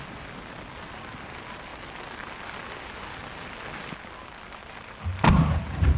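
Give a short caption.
Steady hiss of heavy rain.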